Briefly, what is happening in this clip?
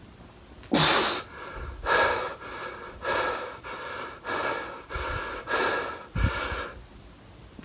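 A man breathing hard through a set of push-ups.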